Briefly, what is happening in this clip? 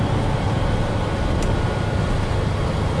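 MAN NG 313 articulated city bus heard from inside while driving: its diesel engine and running gear keep up a steady low drone with road noise, and a few faint clicks and rattles come through.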